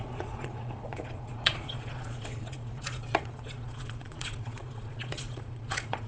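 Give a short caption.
Crispy deep-fried chicken being eaten by hand: quiet chewing, with scattered small crackles of the crisp breading as it is picked apart. A low steady hum runs underneath.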